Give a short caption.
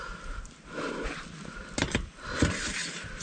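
A metal grill grate knocking and clinking against its upright metal stake as it is fitted over the embers of a wood fire.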